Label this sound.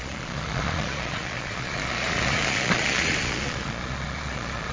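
waves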